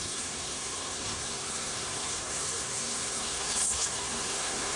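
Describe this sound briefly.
Onions and lentils sizzling in hot oil in a stainless pressure cooker pot, a steady hiss.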